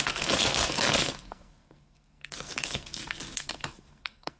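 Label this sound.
plastic bag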